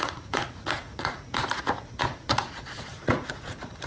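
Paper pages of a disc-bound planner being flipped through quickly: a rapid, irregular run of sharp paper flicks and snaps, about three a second.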